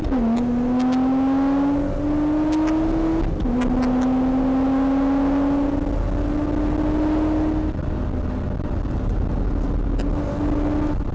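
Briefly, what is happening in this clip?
BMW E36 track car's M54B30 3.0-litre inline-six engine at hard throttle, heard from inside the cabin.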